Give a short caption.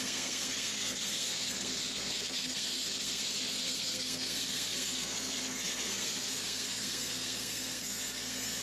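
Doosan P185 diesel tow-behind air compressor running steadily, driving compressed air into a sprinkler zone to clear the water from the lines for winter.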